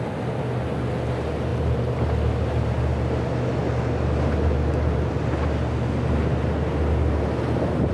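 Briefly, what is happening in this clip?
Motorboat engines running through breaking inlet waves, with water rushing and splashing and wind buffeting the microphone.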